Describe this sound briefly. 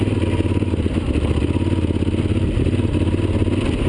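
Yamaha Super Ténéré's parallel-twin engine running at low revs while the motorcycle is ridden over a rough dirt trail, heard from the bike itself. The engine note shifts with the throttle.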